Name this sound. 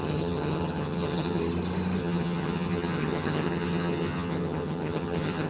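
drilling rig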